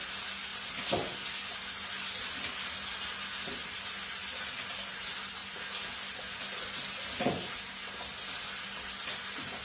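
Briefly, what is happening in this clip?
A spoon stirring chopped carrots, celery and onions in a crock pot, knocking and scraping against the pot now and then, over a steady hiss.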